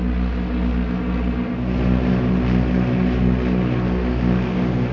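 Propeller biplanes' piston engines droning steadily as they fly past, the drone throbbing at an even beat.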